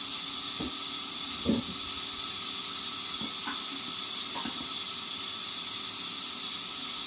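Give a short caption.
Steady hiss and hum of band sawmill machinery running between cuts, with a few dull knocks as a log is handled onto the carriage.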